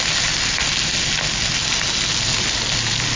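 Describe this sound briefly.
Pork belly and rib pieces frying in hot oil in a pan: a steady sizzle with occasional small pops.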